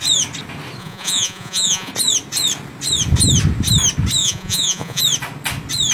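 Fledgling birds chirping over and over as they are hand-fed, the begging calls of young birds asking for food. Short, high, falling chirps come about two to three a second and stop shortly before the end.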